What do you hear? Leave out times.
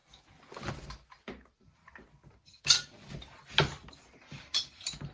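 Clicks, scrapes and knocks of a Stihl MS461 chainsaw and hand tools being handled on a wooden workbench during teardown.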